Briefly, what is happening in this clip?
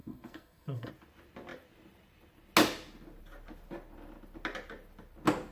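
Plastic snap clips of a vacuum cleaner's top cover clicking as they are pried loose with a screwdriver, with the plastic housing knocking and rattling as it is handled. There are several sharp clicks.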